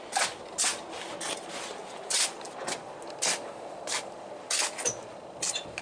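Footsteps scuffing on a hard tiled floor, roughly two steps a second, stopping near the end.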